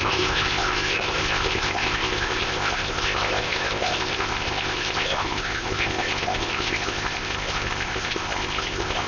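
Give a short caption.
Running water trickling and splashing steadily, like a small stream.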